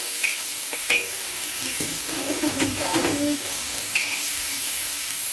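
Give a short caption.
Chopped string beans sizzling in an oiled wok, with a metal spatula scraping and clicking against the pan in short runs.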